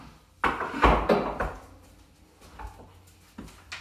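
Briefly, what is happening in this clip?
Scrap wood blocks and boards being picked up, shifted and set down, a string of irregular wooden knocks, clunks and scrapes, a few of them louder.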